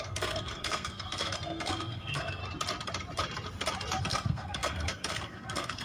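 Outdoor gym elliptical cross-trainer clicking and knocking at its metal pivots as a child pumps the pedals and handles, a quick irregular run of clicks.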